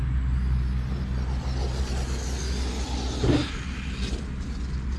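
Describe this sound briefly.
A steady low droning hum.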